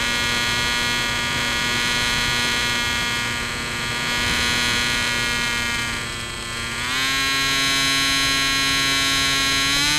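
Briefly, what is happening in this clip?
Bixler 2's electric motor and propeller whining steadily, heard up close through the onboard camera.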